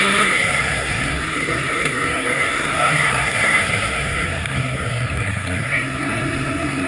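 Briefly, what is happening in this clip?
Snowmobile engine running while riding, its pitch repeatedly rising and falling with the throttle, over a steady hiss.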